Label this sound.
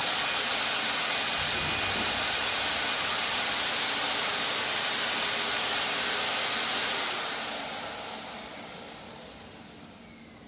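turbine sprayer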